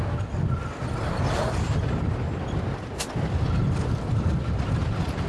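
Distant heavy equipment diesel engines running with a steady low rumble and a faint whine. There is a single sharp click about three seconds in.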